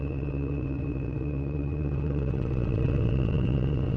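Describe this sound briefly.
Tractor engine revving up and easing off in long swells over a steady high whine.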